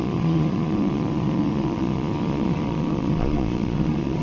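Steady hum and light hiss of neonatal high-flow oxygen equipment running, with several fixed tones and no change.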